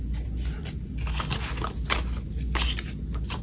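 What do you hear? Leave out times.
Paper banknotes being handled and counted by hand: irregular rustling, crinkling and flicking of bills.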